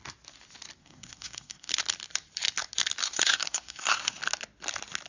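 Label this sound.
card pack wrapper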